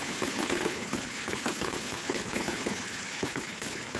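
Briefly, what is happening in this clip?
Aerial fireworks bursting one after another, a dense, unbroken run of sharp bangs and crackling.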